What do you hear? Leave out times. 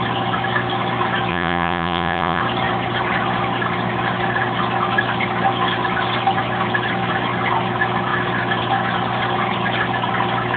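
Aquarium pump running with a steady hum, over water trickling and bubbling in the tank.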